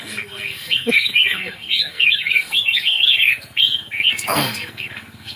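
Many small caged birds chirping and tweeting in quick, overlapping calls, with one brief sweep falling in pitch about three-quarters of the way through.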